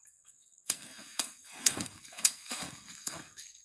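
Machete chopping into cassava stalks and roots: five sharp chops, the first four about half a second apart, the last one about a second and a half later.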